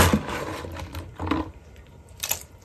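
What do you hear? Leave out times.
A metal ladle stirring vegetables and broth in a stainless steel soup pot, in irregular spells: liquid sloshing, with sharp clicks and knocks of the ladle against the pot.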